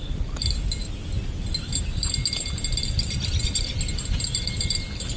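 Fishing reel clicking rapidly, starting about half a second in, as a hooked carp is played on the rod, with a low rumble underneath.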